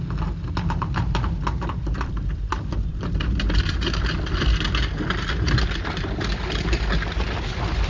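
Horse's hooves clip-clopping steadily as it draws a carriage, over a low steady rumble.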